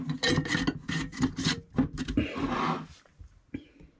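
Kitchen items being handled on a countertop: a run of irregular knocks and clatters over about three seconds, then a few faint ticks.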